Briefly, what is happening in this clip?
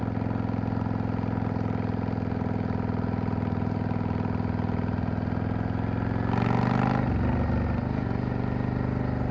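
Yamaha XVS650 V-Star bobber's V-twin engine under way.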